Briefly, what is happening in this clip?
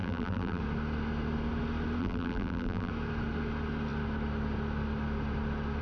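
ATV engine running steadily while riding a trail, its pitch wavering slightly up and down with small changes in throttle.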